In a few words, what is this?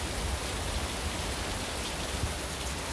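rain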